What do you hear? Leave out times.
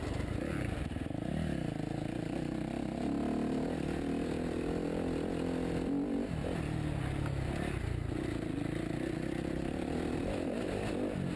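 Dirt bike engine ridden hard around a dirt track, revving up and easing off over and over as the pitch climbs and falls through the gears and corners, with a few brief drops where the throttle is shut. The engine is close and loud.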